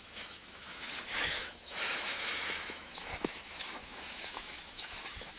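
A steady high-pitched insect drone, with short falling chirps now and then, over rustling footsteps through grass and undergrowth.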